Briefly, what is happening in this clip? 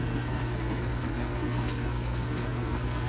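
Reef aquarium equipment running: a steady rush of moving water from the circulation, sump and protein skimmer, over a steady low pump hum.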